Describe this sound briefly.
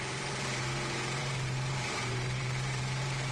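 Deutz 106 pulling tractor's diesel engine running flat out under full load as it drags the weight-transfer sled: a loud, steady drone. Its fuel injection has been modified for pulling.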